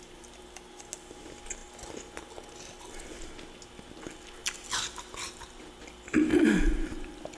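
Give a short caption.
Metal utensil scraping and chipping thick humidifier-grown frost off the walls of a mini freezer: irregular crunches and clicks.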